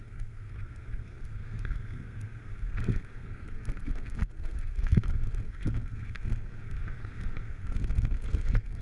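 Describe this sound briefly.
Bicycle rattling and clattering over a bumpy dirt trail at speed, with many sharp knocks from the bike and a heavy wind rumble on the camera's microphone.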